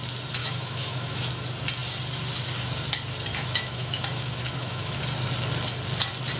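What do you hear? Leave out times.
Food sizzling steadily on a hot teppanyaki iron griddle, with scattered sharp clicks of metal spatulas on the plate and a steady low hum underneath.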